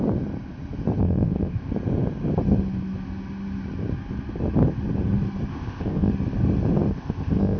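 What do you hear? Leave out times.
Claas Jaguar 850 forage harvester and its tractors working in heavy grass, a steady machine hum with a held note, under strong wind buffeting on the microphone.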